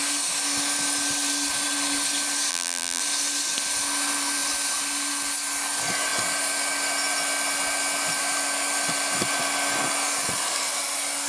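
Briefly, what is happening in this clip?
Hand-held hot-air plastic welding gun running continuously while welding an HDPE liner patch: a steady blowing hiss over a constant motor hum.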